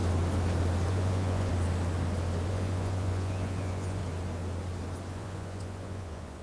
Gabre, France - Little truck
Little truck on the road, Zoom H6
March 2018